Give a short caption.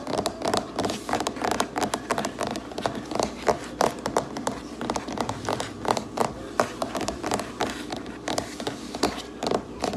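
Fingers tapping fast on a hard surface close to the microphone.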